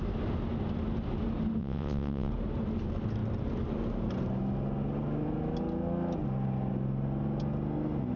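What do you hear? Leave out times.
Volvo V60 Polestar's engine heard from inside the cabin under hard acceleration. It cruises steadily.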